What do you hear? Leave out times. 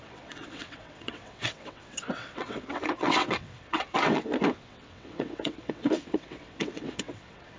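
Hard plastic parts of a toy RC car click, rattle and scrape as they are handled and fitted together.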